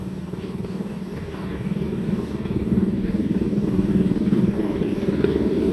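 An engine running steadily, growing louder from about one and a half seconds in.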